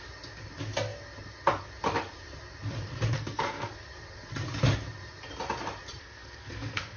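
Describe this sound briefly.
Dishes and plastic cups clattering as they are handled at a dish drying rack.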